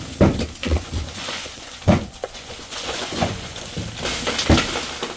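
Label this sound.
knocks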